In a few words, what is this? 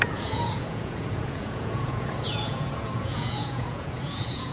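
tamarin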